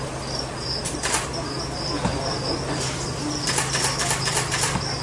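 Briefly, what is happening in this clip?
Ambient chirping.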